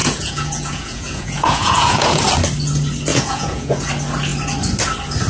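Paper booklet pages and cardboard packaging being handled, rustling and sliding, with a sharp tap about one and a half seconds in and a few lighter clicks later, over a faint low hum.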